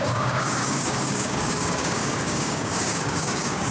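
Chalkboard duster wiping chalk off a blackboard in quick back-and-forth strokes, about three a second, a dry rubbing hiss.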